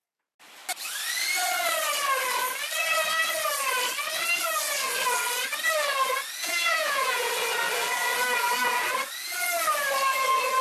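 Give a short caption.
Handheld trim router cutting along the edge of a plywood panel: a high motor whine whose pitch keeps dipping and recovering as the bit takes the load.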